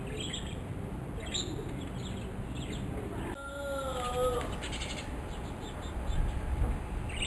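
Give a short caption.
Small birds chirping in short repeated calls over a low outdoor rumble.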